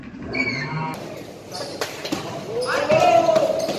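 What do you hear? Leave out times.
A basketball bouncing on an indoor court.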